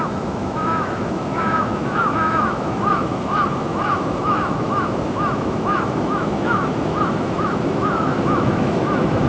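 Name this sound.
animal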